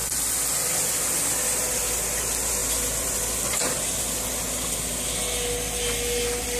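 JCB JS140 tracked excavator running, a steady drone with a faint whine that comes and goes as the boom swings out and the bucket is lowered into the river. One sharp click a little under four seconds in.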